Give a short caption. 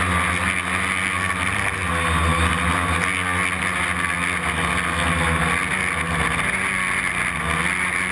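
Homemade quadcopter's brushless motors and propellers running in flight, a steady buzzing whine that wavers slightly in pitch and level, heard close up from a camera on the frame.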